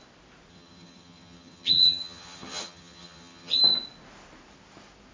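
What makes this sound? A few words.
canary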